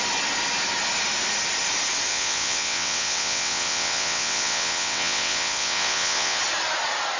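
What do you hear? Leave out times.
A Bosch PKS 54 CE corded circular saw cuts a PVC-coated panel, running loud and steady.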